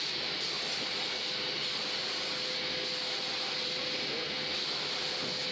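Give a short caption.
Automatic spraying machine's air spray gun hissing steadily as it sprays PU paint over a wooden door, with a steady machine hum beneath.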